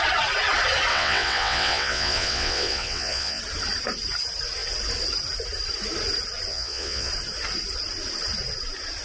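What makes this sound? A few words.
stream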